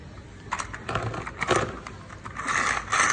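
Plastic toy fire truck being handled and set down on concrete: a run of clicks and clatters from its plastic body and ladder, with short scraping bursts, starting about half a second in.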